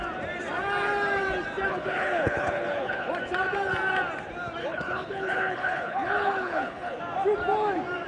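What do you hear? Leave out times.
Many voices talking and shouting over one another, a continuous jumble of coaches calling to the grapplers and spectators in the crowd.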